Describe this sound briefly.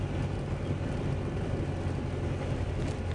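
Car engine and tyre noise heard from inside the cabin while driving on a rough mountain road.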